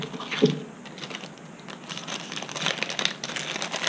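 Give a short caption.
A few light knocks and clicks of small parts and tools set down on a work mat.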